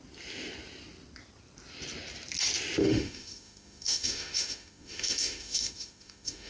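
Garlic cloves being peeled and trimmed with a small kitchen knife: scattered clicks, scrapes and papery crackling of the skins, with a dull knock about two and a half seconds in.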